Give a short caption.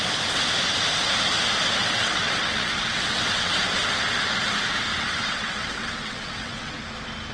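Heavy diesel machinery working.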